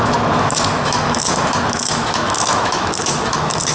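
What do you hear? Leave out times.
Thumb-pump oil can pumped again and again, its lever clicking irregularly with short hissy squirts as it wets the wire-mesh air filter elements with oil. A steady low hum sits underneath.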